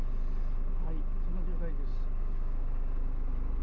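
Hino truck's diesel engine idling steadily, a loud low hum heard inside the cab.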